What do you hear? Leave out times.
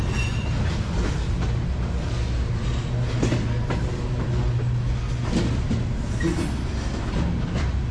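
A freight train car rolling along, heard from on board: a steady, loud rumble of wheels on rail, with scattered clanks and rattles.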